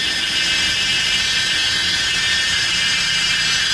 林頭坑, 桃米里 - Cicada sounds
Cicada sounds
Zoom H2n MS+XY
Nantou County, Puli Township, 桃米巷52-12號, 16 May, ~16:00